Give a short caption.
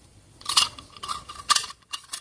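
Plastic parts of a Nikon Coolpix P900 lens barrel clicking and knocking as they are handled and pulled apart. Many sharp clicks come in quick runs.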